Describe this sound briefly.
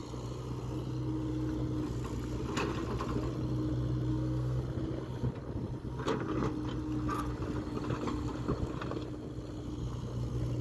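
Kobelco Acera hydraulic excavator's diesel engine and hydraulics running under load, the engine note swelling and easing as the boom and bucket work. Scattered sharp knocks and scrapes of rock against the steel bucket.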